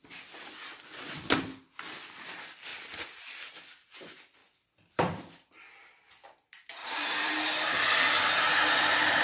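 A few light handling knocks, then about seven seconds in a handheld torch starts with a steady, loud hiss as it is played over wet acrylic pour paint.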